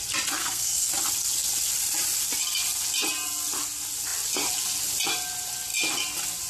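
Sliced onions sizzling in hot oil in a pot while a spatula stirs them, scraping and clinking against the pot about once a second, several strokes leaving a brief ring.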